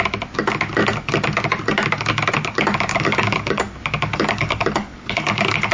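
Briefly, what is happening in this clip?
Fast, continuous typing on a Rama Works Kara 60% mechanical keyboard with Alpaca V2 linear switches, SA-profile keycaps and a polycarbonate plate, a creamy-sounding keyboard.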